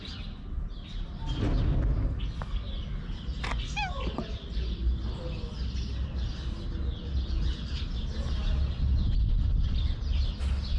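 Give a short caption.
Small birds chirping in the background.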